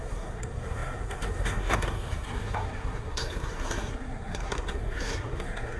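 Crunching and scraping of snow under someone sliding down the slope, over a steady low rumble, with a few sharper clicks and scrapes.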